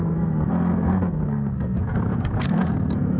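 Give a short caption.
Small 90cc youth off-road racing engine running hard, its pitch rising and falling constantly as the throttle is worked on and off.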